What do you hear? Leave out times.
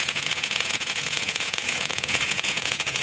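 Stick-welding arc crackling steadily as the electrode burns along the steel.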